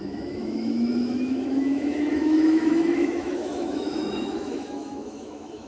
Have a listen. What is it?
Soundscapes > Urban
final tram 17
hervanta, tram